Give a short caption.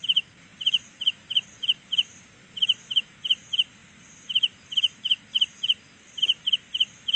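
Carolina ground cricket singing.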